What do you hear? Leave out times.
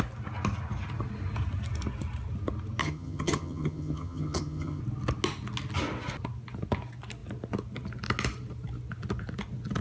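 A dog chewing on a plastic bottle: rapid, irregular crinkling and crackling clicks.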